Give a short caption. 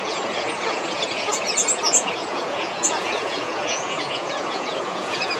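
Outdoor natural ambience of birds calling over a steady background hiss.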